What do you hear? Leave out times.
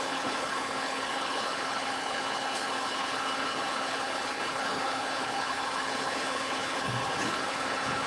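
Steady hiss with a constant low hum and several thin, steady high whining tones.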